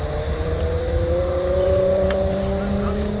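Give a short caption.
A distant engine drone.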